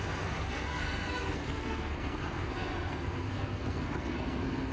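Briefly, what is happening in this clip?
Scania heavy trucks' diesel engines running as they pull away and drive past, with the engine note rising and falling.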